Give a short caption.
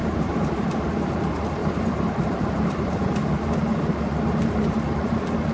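Ride ambience inside a moving bus: a steady low rumble of engine and road noise that never lets up.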